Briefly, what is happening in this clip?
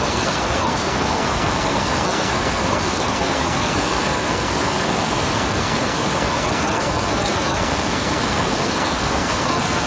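Propane forge burner with a Hyper Force nozzle, which mixes the propane with a jet of 100 PSI compressed air, firing at full blast. It makes a steady, even rushing noise that does not change.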